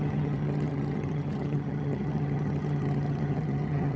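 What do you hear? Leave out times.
Vespa PX 125 scooter's single-cylinder two-stroke engine running steadily under way.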